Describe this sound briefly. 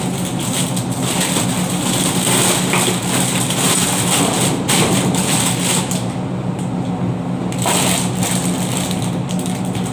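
Plastic snack packets crinkling and rustling as they are handled and stacked on shelves.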